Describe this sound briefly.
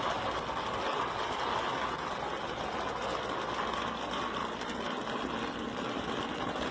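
E-Z Renda automatic wall-plastering machine running steadily, its motor and mechanism working as it presses mortar onto a block wall.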